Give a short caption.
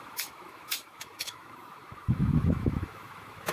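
Small sharp plastic clicks and taps as a toy scale-model car's plastic body shell and chassis parts are handled.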